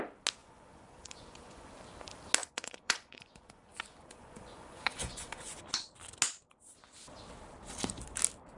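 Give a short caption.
Close-up handling noises: a plastic cosmetics tube handled and squeezed.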